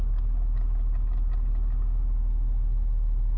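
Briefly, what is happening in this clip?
Freightliner semi truck's diesel engine idling, heard from inside the cab.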